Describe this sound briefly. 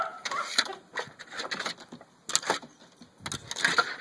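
Cockapoo jumping up at a glass-paned door.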